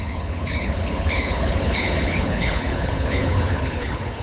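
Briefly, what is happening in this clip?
Amtrak Superliner passenger train, led by diesel locomotives, rumbling through at speed.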